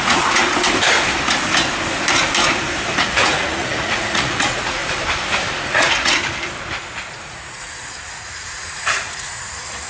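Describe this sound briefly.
Px29 narrow-gauge steam locomotive and its coaches running past, with quick clicks of wheels over rail joints.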